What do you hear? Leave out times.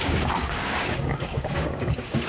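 Rustling and knocks as a person climbs into the driver's seat of an old Mini Clubman estate.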